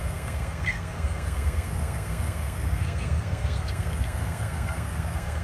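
Outdoor night ambience: a steady low hum under a faint hiss, with a few faint, short, high chirps, the clearest about a second in.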